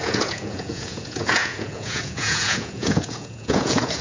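Cardboard box being handled and its flaps pulled open, with irregular rustling and crumpling of cardboard.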